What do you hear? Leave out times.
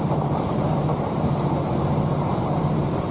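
Underfloor MAN D2876 diesel engine of a Class 769 bi-mode unit running, heard inside the passenger coach as a steady drone with an even low beat, over the rumble of the train on the rails.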